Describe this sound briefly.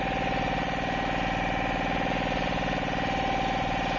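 Engine of a wooden motorboat running steadily under way, a loud, constant drone.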